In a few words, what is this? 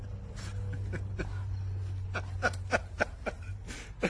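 laughter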